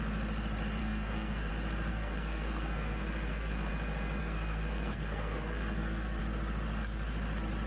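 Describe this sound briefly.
Compact tractor engine running steadily at an even speed while the front loader is worked, with a faint steady whine above the engine note.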